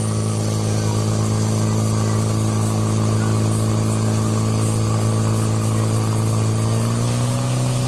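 Portable fire pump's engine running at full throttle, a steady loud drone that steps up a little in pitch about six and a half seconds in, as it pumps water through the hose lines to the jets.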